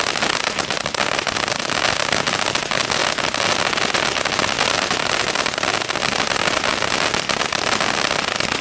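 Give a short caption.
Original Fireworks Etna ground fountain firework burning, giving a steady hiss of spraying sparks dense with fine crackles.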